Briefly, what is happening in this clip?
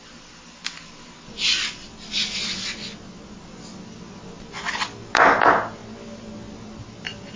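Hands working bread dough in a glass mixing bowl.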